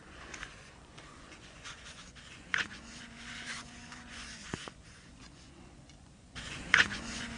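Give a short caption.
Snaps, knocks and rustling in dry brush and twigs.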